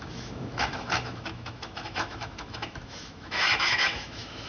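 Fountain pen nib scratching across paper in a series of short strokes as a word is written, with a longer, louder stroke near the end as the underline flourish is drawn.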